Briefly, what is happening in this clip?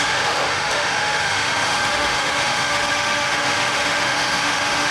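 Heavy diesel construction machinery running steadily: a loud, even engine drone.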